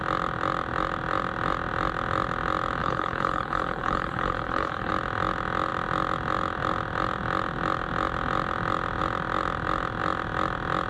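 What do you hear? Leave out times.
Subway train running at speed through a tunnel: a loud, steady rumble of wheels on rails with a high-pitched running hum on top, pulsing rapidly and evenly.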